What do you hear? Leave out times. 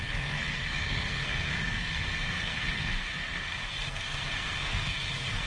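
Gas Gas EC SMR 125 two-stroke single-cylinder engine running under load, mixed with steady wind rush on the helmet camera.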